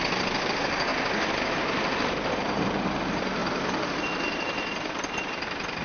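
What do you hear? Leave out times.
Pair of Class 08 diesel shunting locomotives running past. Their English Electric diesel engines make a steady engine note over rumbling noise that slowly fades.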